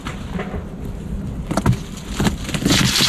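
A few sharp woody knocks about one and a half seconds in, then a spell of crackling and rustling from dead wood being handled among dry leaves and twigs.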